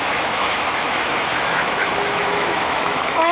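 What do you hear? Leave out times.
Waterfowl calling.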